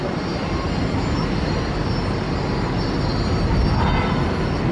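Boeing 777-300ER's GE90 jet engines, a steady low rumble as the airliner rolls out on the runway after landing, swelling briefly about four seconds in.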